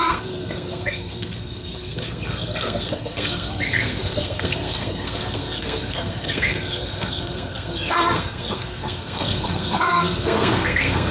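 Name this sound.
fowl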